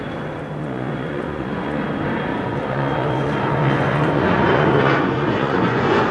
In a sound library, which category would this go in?
Sound effects > Other mechanisms, engines, machines